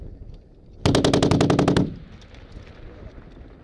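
A machine gun fires one rapid burst of about a dozen rounds, lasting about a second and starting about a second in. It is much the loudest sound here, over a low rumbling background.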